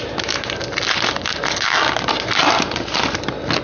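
A foil trading-card pack wrapper being torn open and crinkled by hand. The dense crinkling lasts about three seconds and is loudest in the middle.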